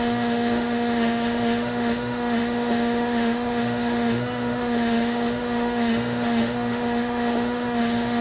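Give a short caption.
Electric countertop blender running steadily, puréeing dried chiles and garlic into a pozole chile sauce.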